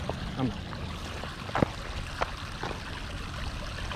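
Shallow river water splashing and trickling as a cast net is hauled back in by its hand line, with a few sharp little splashes and clicks along the way.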